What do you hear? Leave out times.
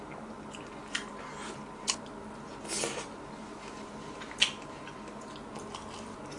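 Close-miked eating sounds.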